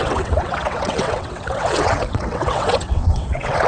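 Shallow seawater lapping and trickling among rocks at the shoreline, with a soft low thump a little after three seconds in.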